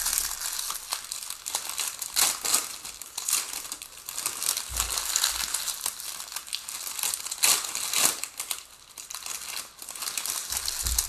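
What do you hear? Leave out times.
Crinkly plastic-foil wrappers of trading card packs being torn open and crumpled, with the cards shuffled and handled.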